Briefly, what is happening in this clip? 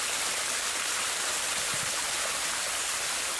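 Stream water running over stones in a shallow river, a steady even rush.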